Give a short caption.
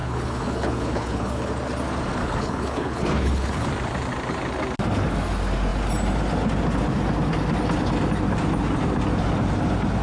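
Heavy diesel earthmoving machinery running steadily.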